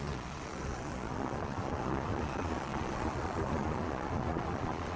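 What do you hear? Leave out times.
Steady low rumble of a car on the move, road and engine noise, with wind on the microphone.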